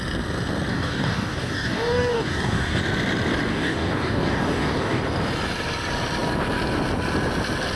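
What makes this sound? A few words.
wind noise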